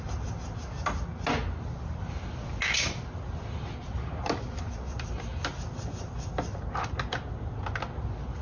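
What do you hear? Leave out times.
Scattered clicks, taps and knocks of hands handling a motorcycle's plastic fairing panel and its fasteners.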